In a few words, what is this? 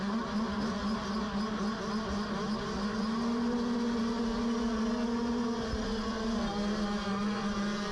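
motocross bike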